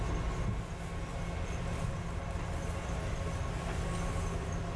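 Steady low rumble of a double-decker bus's engine and running gear, heard from inside the upper deck while the bus is moving, with faint light ticks and rattles above it.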